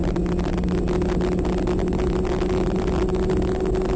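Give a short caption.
Race car engine pulling hard, heard from inside the car.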